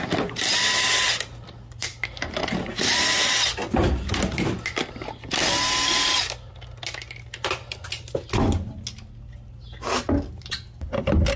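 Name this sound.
impact wrench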